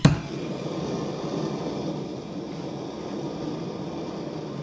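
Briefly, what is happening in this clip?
Bernzomatic TS8000 trigger-start torch burning MAP-Pro gas with a steady rushing hiss while heating a copper fitting to sweat a solder joint.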